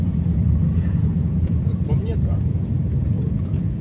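Steady low rumble of road and engine noise inside a moving car's cabin, with faint voices in the car.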